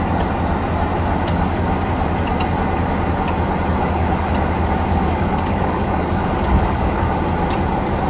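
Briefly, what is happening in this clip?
Class 45 'Peak' diesel locomotive's Sulzer twin-bank 12-cylinder engine opening up to haul the train away, heard from a carriage window. A brief shrill tone comes first.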